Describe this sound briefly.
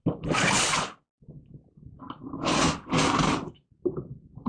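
Tape and wrapping being torn off a cardboard shipping box: four long tearing rips in two pairs.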